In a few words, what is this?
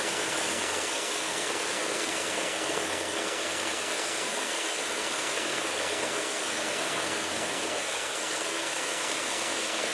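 aircraft engine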